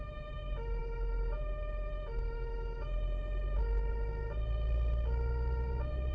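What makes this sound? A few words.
siren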